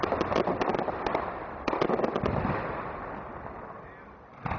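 Aerial fireworks bursting overhead: clusters of sharp cracks and pops at the start and again about two seconds in, fading to a rumbling tail, then a new low boom near the end.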